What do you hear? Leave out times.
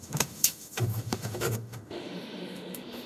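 Pole pruner cutting conifer branches: irregular sharp snaps and clicks of the lopper head and branches, scattered through.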